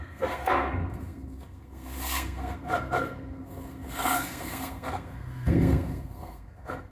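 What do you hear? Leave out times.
Marble skirting strips being handled and fitted along the stair wall: stone scraping and sliding against the wall and treads, with scattered knocks.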